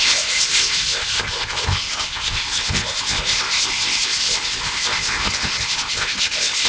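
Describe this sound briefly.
300-grit sandpaper rubbed by hand over a sink's surface, a steady scratchy sanding noise with a few brief pauses between strokes; the sink is being roughened before painting.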